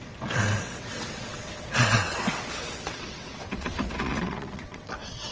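A person's heavy breathing: two breathy, voiced gasps about a second and a half apart, then a run of faint clicks.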